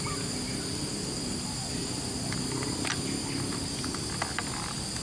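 Steady insect chorus, a continuous high shrill drone, with a few sharp clicks, the loudest about two and a half seconds in and two fainter ones near the end.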